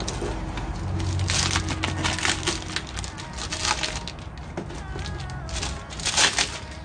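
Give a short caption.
Clear plastic wrap crinkling and crackling as a wrapped car taillight is handled and lifted out of its foam packing, in irregular crackles that come and go.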